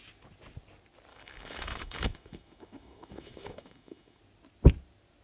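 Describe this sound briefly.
Pages of a thick paperback book being turned and flipped by hand, a string of uneven paper rustles and flicks.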